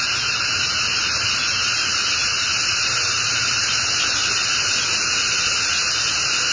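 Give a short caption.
Steady, even hiss with no separate sounds in it, the same level throughout.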